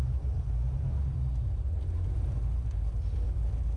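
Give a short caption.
Steady low engine and road rumble inside the cab of a GM 'OBS' (1988–98 C/K) pickup truck as it drives.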